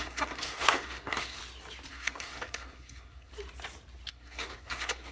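Crackling and crunching from a dog chew stick being handled and mouthed, with the sharpest crack about half a second in and lighter crackles after that.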